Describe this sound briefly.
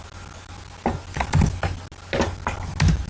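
Computer keyboard typing: scattered single keystrokes and short runs of clicks with pauses between them.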